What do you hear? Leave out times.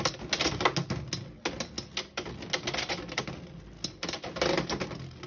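Two Beyblade X spinning tops, Chain Incendio and Hell's Chain, clashing and rattling around a plastic stadium: rapid metal-on-metal clicks over the whir of the spin.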